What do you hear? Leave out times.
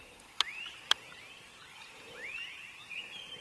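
A night chorus of calling frogs: many short chirps that slide down in pitch, overlapping and repeating.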